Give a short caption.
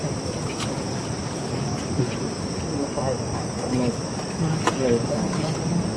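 Insects chorusing in a steady, unbroken high-pitched drone, with faint wavering sounds lower down and a few light clicks.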